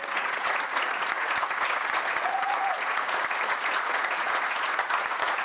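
Concert audience applauding steadily after the piece ends, with one short call rising above the clapping about two and a half seconds in.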